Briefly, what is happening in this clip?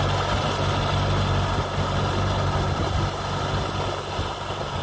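Mahindra 575 DI tractor's four-cylinder diesel engine running steadily under load as it drives its cage wheels through a flooded paddy field.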